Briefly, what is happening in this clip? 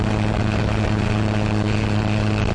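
Electric motor and propeller of an FMS 1400mm Spitfire RC model at steady cruise throttle, a constant humming drone heard from the cockpit-mounted FPV camera.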